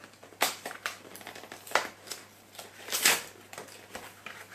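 A cardboard box being torn open by hand: several short ripping and crumpling sounds, a second or so apart.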